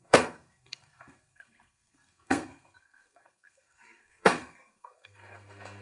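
Plastic water bottle flipped and landing hard on the floor, three sharp thuds about two seconds apart. A steady low hum comes in near the end.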